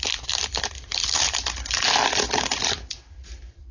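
Foil wrapper of a Panini Prizm football card pack crinkling and tearing open as it is ripped by hand: a run of crackles for about three seconds that stops shortly before the end.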